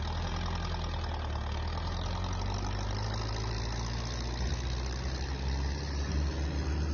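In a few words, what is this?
tractor engine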